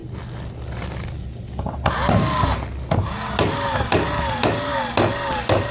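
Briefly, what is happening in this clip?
Football coin-bank toy's kicker mechanism cycling over and over.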